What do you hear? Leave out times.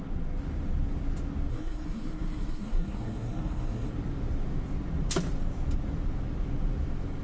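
Steady low road and engine rumble of a car driving in city traffic, heard from inside the cabin.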